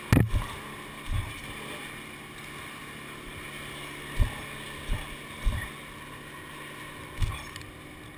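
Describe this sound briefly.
Two-stroke chainsaw ticking over at idle after a cut, a steady low drone.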